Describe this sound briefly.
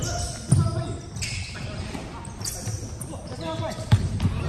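Basketballs bouncing on a hardwood gym floor during a pickup game, with repeated sharp knocks, mixed with players' indistinct voices in a large gym.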